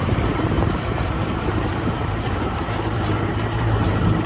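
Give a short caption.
Boat motor running steadily under way, a constant low hum.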